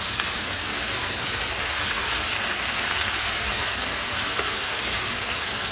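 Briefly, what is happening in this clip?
Salmon steaks sizzling in a nonstick frying pan: a steady hiss of pan-frying as the pieces brown.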